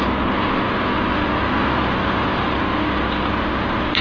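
Steady background hiss with a faint low hum, and a single sharp click about three and a half seconds in.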